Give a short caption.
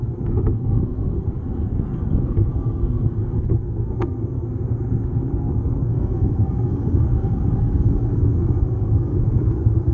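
Steady low rumble of riding a bicycle along a concrete cycleway, with wind on the bike-mounted camera's microphone and tyre noise.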